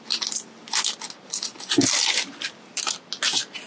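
A clear plastic sleeve being opened and pulled off a sticker pack: a string of short crinkles and rustles, the loudest about halfway through.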